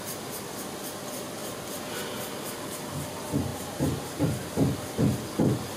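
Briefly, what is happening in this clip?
A flat paintbrush dabbing and stroking paint onto card.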